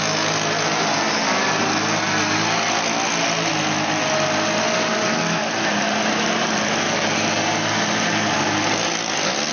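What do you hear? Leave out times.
Several radio-controlled aerobatic model airplane engines running at once, their pitches wavering up and down with throttle as the planes hover and manoeuvre. The sound turns choppier.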